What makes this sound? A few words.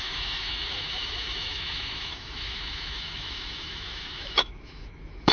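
pressure cooker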